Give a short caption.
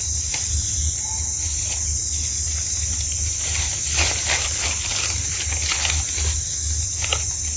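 Steady high-pitched drone of a tropical forest insect chorus, with faint scattered crackles of dry leaves and leaf litter being handled.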